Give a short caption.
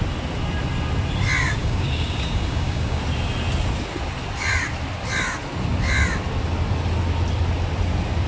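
Crows cawing repeatedly in short bursts of one to four harsh caws, about a dozen in all, over a steady low background rumble.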